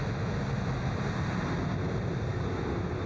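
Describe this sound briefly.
Boeing 737 jet engines at takeoff thrust, a steady low rumble as the airliner rolls down the runway.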